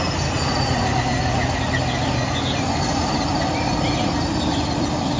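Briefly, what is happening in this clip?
Steady high-pitched buzz of insects in the trees, with faint short chirps scattered through it and a low steady hum underneath.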